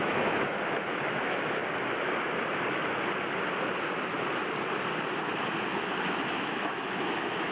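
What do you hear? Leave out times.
Steady rushing of a small forest stream tumbling over rocky cascades and small waterfalls.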